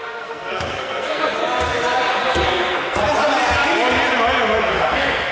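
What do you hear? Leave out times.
A basketball bouncing on a wooden gym floor, with players' voices calling out and shouting across a large hall.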